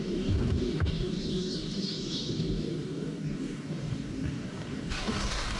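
A hiker's footsteps, with a sharp knock from a heavier step about a second in.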